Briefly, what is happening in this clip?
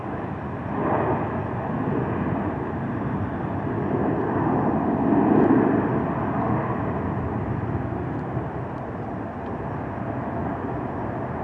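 Boeing 787-9 airliner's Rolls-Royce Trent 1000 jet engines on landing: a steady jet rumble that dips a little during the flare and touchdown.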